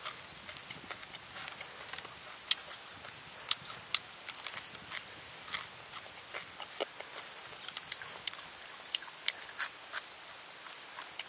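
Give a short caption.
Close-up chewing of crispy deep-fried grasshoppers: many sharp, irregular crunches as the fried insects are bitten and chewed.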